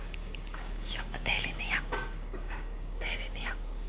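A person whispering in two short stretches, about a second in and again near the end, over a low steady hum.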